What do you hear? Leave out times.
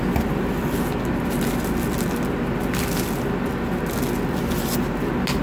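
Close-miked chewing, soft wet mouth sounds.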